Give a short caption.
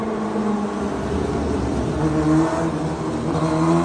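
Kawasaki Ninja H2R's supercharged inline-four engine running at speed, its pitch dropping and stepping up again as it changes gear.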